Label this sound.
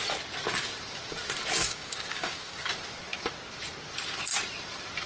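leaves and twigs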